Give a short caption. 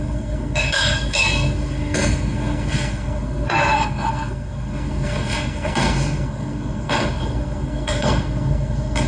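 A spoon knocking and clinking against a steel cooking pot and a plate as fried chicken pieces are scraped into the sauce and stirred: about twenty sharp, ringing knocks at uneven intervals. A steady low hum runs underneath.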